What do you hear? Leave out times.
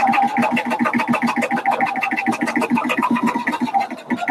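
Electric home sewing machine stitching a straight seam along the open edge of a folded fabric strip.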